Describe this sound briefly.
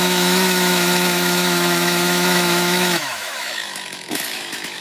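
A large Stihl two-stroke chainsaw cuts through the trunk of a big tree.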